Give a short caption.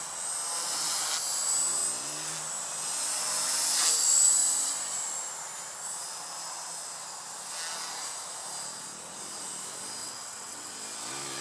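Walkera V120D02S micro electric RC helicopter flying aerobatics.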